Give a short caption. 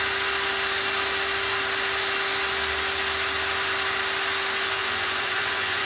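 Cordless drill running continuously at a steady speed, a held motor whine over the grinding of its bit boring into a rusted steel screw to drill off the head.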